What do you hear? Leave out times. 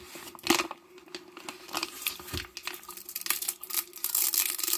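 Plastic packaging of seafood sticks being torn open and crinkled in the hands.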